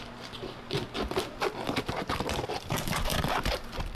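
A tape-wrapped cardboard box being cut and torn open, packing tape and cardboard crackling and scraping in a run of sharp clicks, loudest and densest about three seconds in.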